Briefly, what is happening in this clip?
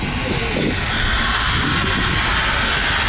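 Street traffic on wet asphalt.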